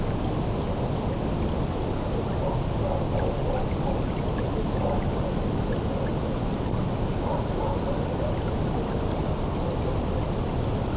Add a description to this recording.
first evening without wind. storm is still